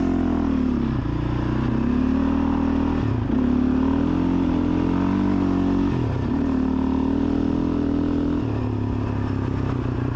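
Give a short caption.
2008 Yamaha Raptor 700 quad's single-cylinder four-stroke engine running under way on a test ride after fitting a 36-tooth rear sprocket. It revs up and drops back again and again as it accelerates through the gears.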